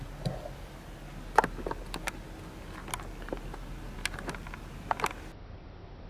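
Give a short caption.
Dry, crunchy leaf litter crackling under a deer's hooves as it moves through the woods.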